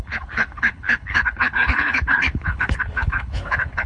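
A flock of domestic ducks quacking rapidly and continuously as they hurry along, a busy chatter of short overlapping calls. A low thump sounds right at the start.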